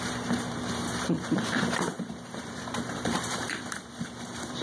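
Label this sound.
puppy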